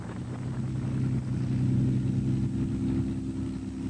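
Rolls-Royce Merlin piston engines of a de Havilland Mosquito running steadily, a deep even drone.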